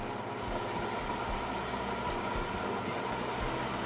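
Food processor motor running steadily, blending a liquid strawberry purée into vinaigrette.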